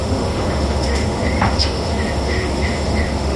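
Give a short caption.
Steady high-pitched chorus of insects over a low rumble.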